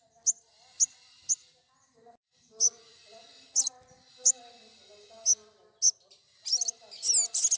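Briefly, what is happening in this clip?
Sunbirds calling.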